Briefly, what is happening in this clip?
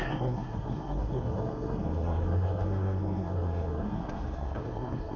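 Car engine and road noise heard from inside a car as it turns around and drives slowly.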